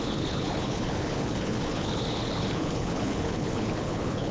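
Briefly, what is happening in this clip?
Steady rushing of water.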